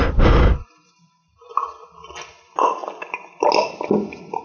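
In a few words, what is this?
dishes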